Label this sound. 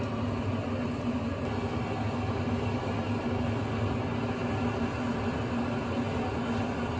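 motor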